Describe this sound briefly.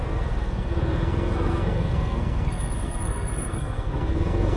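Motor scooter's engine running as it rides slowly along a street.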